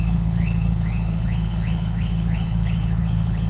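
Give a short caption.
Steady low motor hum from a neighbour's running equipment.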